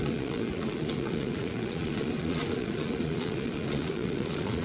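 A spatula stirring and scraping fried rice with frozen vegetables in an enameled cast-iron pan, with faint scattered clicks, over a steady low rumble.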